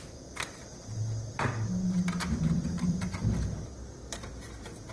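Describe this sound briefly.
Irregular sharp clicks and clinks of small hard objects being handled on a workbench.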